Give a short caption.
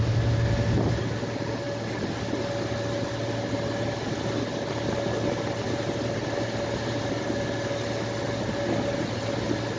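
A small boat's engine running steadily underway.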